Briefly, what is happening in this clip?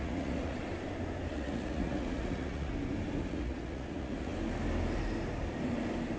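A train running past, a steady, continuous rail noise that holds at an even level throughout.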